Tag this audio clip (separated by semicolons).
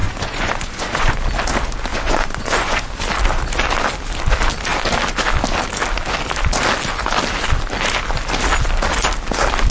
walk; gravel; people; path; steps; stones; walking